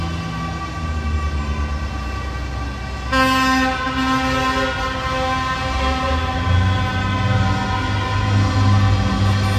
Sound effects > Other
Tractor Horns
Tractors' horns at a farmer's protest in Oxford, UK. One of them plays a tune. A crossing beep is briefly heard at the start of the clip. Recorded on an iPhone 12 Pro.
horn, noise, protest